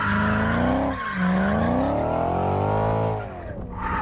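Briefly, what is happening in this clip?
BMW E92 M3's V8 engine revving up and down over and over through a drift, with tyres squealing, heard from inside the cabin.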